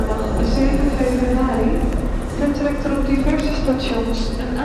Station hall, Den Haag Centraal, sirens test
The Hague, The Netherlands, 7 February 2011